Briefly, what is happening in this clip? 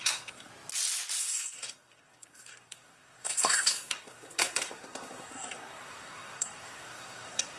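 Steel sockets and other metal tools clinking and clanking as they are picked up and set down on a concrete floor, with a few short scraping or rattling bursts.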